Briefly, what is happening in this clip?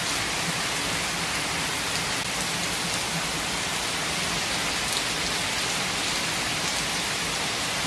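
A steady, even hiss like falling rain, unchanging throughout, with a few faint ticks.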